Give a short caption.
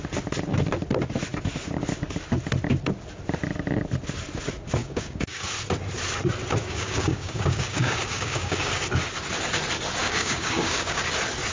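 Hands kneading and slapping a heap of wet mud, with irregular squelches and sharp clicks.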